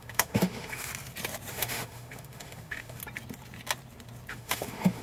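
Scattered faint clicks and small knocks of a gloved hand working the front-left ABS wheel speed sensor cable and its plastic retaining clips loose, with the clearest clicks about half a second in and near the end.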